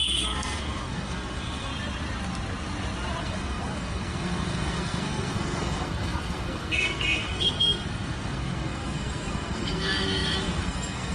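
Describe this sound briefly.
Busy roadside street ambience: a steady low rumble of traffic and engines, with short car-horn toots and people's voices.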